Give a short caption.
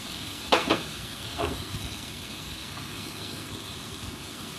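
Onion-tomato masala sizzling steadily in a kadai as ground coconut paste is added.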